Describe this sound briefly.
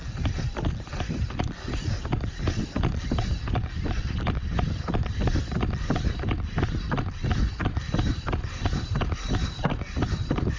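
Handling noise from a camera carried on the move: constant rubbing and low rumble with a rapid, irregular run of knocks and thuds, like footsteps and the camera jostling. A faint thin high tone sits under it.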